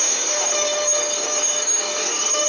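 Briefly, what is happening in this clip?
Multi-spindle PCB CNC drilling and routing machine running: high-speed spindles give a steady whine of several high tones over the hiss of the cutters working through circuit-board panels. A few short bursts of louder cutting noise break in.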